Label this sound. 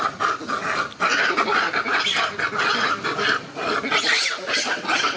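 macaque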